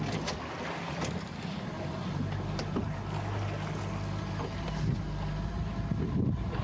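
Outboard motor running steadily as the small boat pulls away from the mooring.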